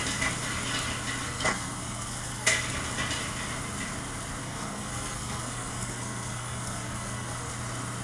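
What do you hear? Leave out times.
Steady noise of a commercial kitchen range hood's exhaust fan with a low hum, broken by a few sharp knocks of kitchenware.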